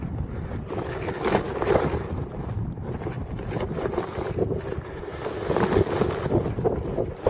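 Wind buffeting the microphone of a bicycle rider's camera, with the tyres crunching over sand-covered paving and a few bumps and rattles.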